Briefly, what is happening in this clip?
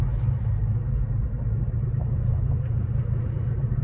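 2021 Toyota Tacoma engine starting: a few clicks.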